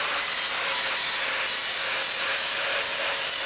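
Evolution R255SMS 10-inch sliding miter saw, its 24-tooth carbide multi-material blade cutting down through pine with framing nails embedded in it. The saw makes steady cutting noise over a constant whine, with no stalling or change in pitch as the blade meets the nails.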